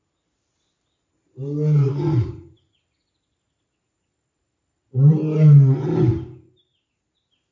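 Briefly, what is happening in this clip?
Male lion roaring.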